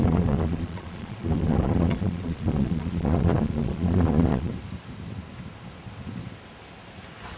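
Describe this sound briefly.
Wind buffeting an outdoor camera microphone, a low rumble that rises in three gusts.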